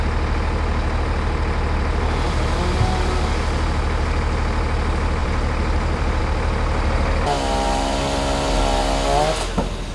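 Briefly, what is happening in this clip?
An engine idling steadily at a constant pitch.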